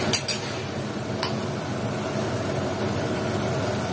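Steady mechanical hum with a couple of light clicks or taps in the first half-second and another about one and a half seconds in.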